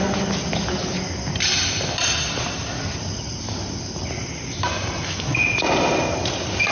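Badminton rally: rackets striking the shuttlecock with sharp pops every second or so, echoing in a large hall, with two brief high squeaks near the end.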